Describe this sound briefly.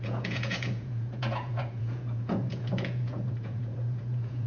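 Scattered light metallic clicks and taps as 10mm nuts are started by hand onto the tailgate handle's studs at the latch, over a steady low hum.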